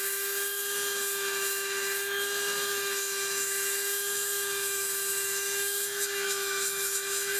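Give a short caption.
Handheld hot air plastic welder running continuously: its blower motor gives a steady, even-pitched whine over a rush of air through the nozzle, with no change in speed.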